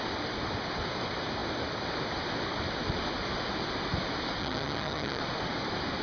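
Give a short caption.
River rapids: water rushing over rocks in a steady, unbroken rush.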